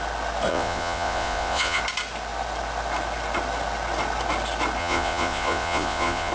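Bolts being threaded by hand into the ShoeBox compressor's housing: small metal clicks and rubbing. There is a quick cluster of clicks about one and a half seconds in, then light irregular ticks, over a faint steady hum.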